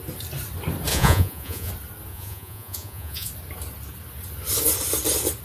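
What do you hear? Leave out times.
Eating sounds at a table: chewing and handling food and plate.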